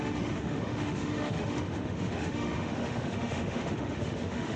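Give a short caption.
Passenger express train running along the track: a steady rumble and clatter of coaches and wheels over the rails, with faint thin whines coming and going.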